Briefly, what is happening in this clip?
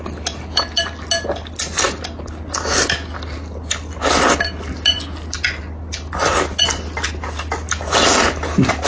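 A person eating noodles from a ceramic bowl.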